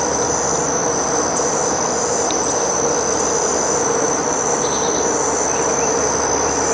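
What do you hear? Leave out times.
Steady chorus of crickets trilling in several high, unbroken tones, with a few faint short chirps here and there.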